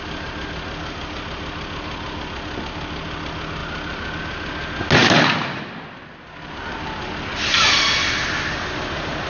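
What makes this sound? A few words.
car fire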